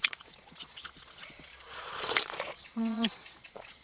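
Close-up eating sounds: scattered mouth clicks and a noisy slurp-like swell about two seconds in, then a short voiced hum about three seconds in, over a steady high chirring of insects.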